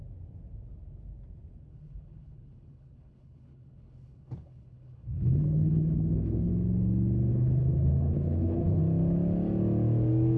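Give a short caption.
Ram 1500's 5.7 Hemi V8, fitted with a cold air intake, heard from inside the cab: a quiet low run at light throttle.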